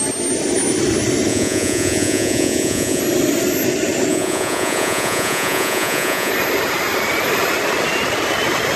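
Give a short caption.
Small gas-turbine engine of a Y2K turbine mini bike running under way, a loud steady jet rush with a high whine that falls and rises in pitch several times.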